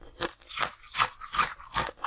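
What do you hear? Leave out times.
Close-miked crunching and chewing of a frozen pink ice bar: dense, rapid crunches throughout, with a few louder bites.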